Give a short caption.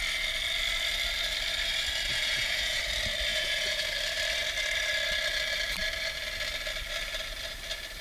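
Zip line trolley pulleys whirring along the steel cable, the whine sagging lower as the riders slow toward the landing.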